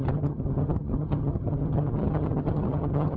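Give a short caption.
Strong offshore wind buffeting the microphone on the deck of an anchored sailboat: loud, steady, gusty wind noise.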